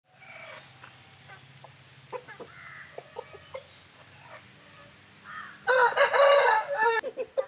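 A rooster gives a few short clucks, then crows once, loudly, for about a second and a half near the end.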